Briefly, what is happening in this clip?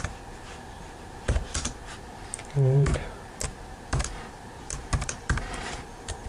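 Typing on a computer keyboard: irregular runs of quick keystrokes as a line of code is entered.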